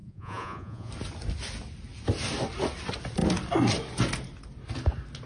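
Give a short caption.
Footsteps on a debris-strewn floor.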